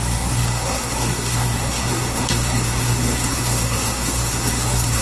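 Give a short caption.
A pot of vegetable soup simmering on a stove, with a few sharp clinks of the glass lid and ladle against the pot, over a steady low hum.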